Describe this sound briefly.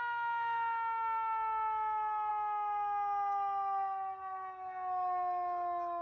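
Fire engine siren sounding as the truck approaches, its pitch sliding slowly downward.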